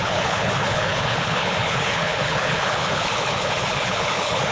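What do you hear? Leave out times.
Baldwin 2-8-0 Consolidation steam locomotive No. 734 working a freight train as it approaches and passes.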